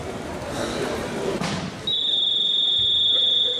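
A loud, steady, high-pitched signal tone cuts in about two seconds in and holds for over two seconds, over the murmur of a large hall.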